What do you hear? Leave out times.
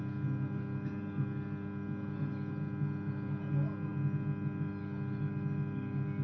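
Steady electrical mains hum, a stack of unchanging tones.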